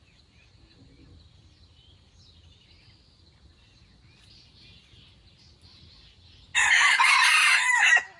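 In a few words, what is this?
rooster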